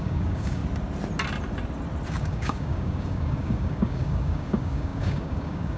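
Steady low outdoor background noise, with a few faint scattered clicks and scrapes.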